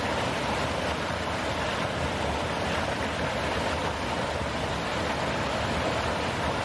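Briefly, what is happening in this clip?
Rain-swollen lake water pouring over a concrete spillway and weir into churning white water, a steady, loud rush of falling water.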